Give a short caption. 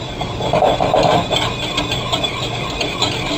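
Rapid stirring of gravy in a stainless steel saucepan: the utensil scrapes and clicks quickly against the pan's sides and bottom.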